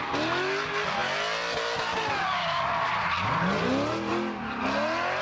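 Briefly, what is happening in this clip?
Lexus IS300 drift car sliding sideways: the engine revs up and down over and over while the rear tyres screech and spin against the tarmac.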